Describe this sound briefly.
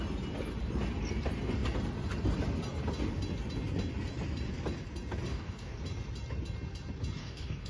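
Freight train rolling past: a steady low rumble of loaded flatcars and tank cars, with wheels clicking over the rail joints.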